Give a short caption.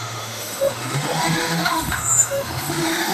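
Garbage truck engine running steadily.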